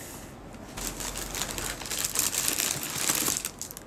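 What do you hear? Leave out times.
Plastic wrapping and tissue paper crinkling and rustling as a cardboard box is opened and unpacked.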